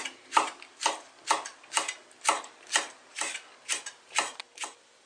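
Chef's knife chopping serrano peppers finely on a wooden butcher-block cutting board: a steady run of knife knocks, about two a second, that stops shortly before the end.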